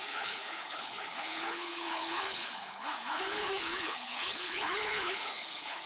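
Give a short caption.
Several radio-controlled off-road cars racing around a dirt track, their motors revving up and down over one another without a break.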